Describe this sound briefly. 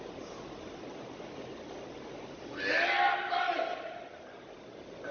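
A man grunting and blowing out hard as he works through heavy barbell back squats: four loud straining bursts.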